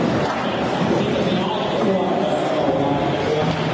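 Several electric 1/10-scale 4WD RC buggies running around an indoor track, their motors whining up and down in pitch, over a steady background of voices in the hall.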